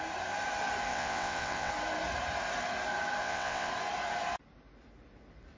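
Handheld hair dryer blowing steadily, a steady tone over the rush of air. It cuts off suddenly about four seconds in, leaving faint room sound.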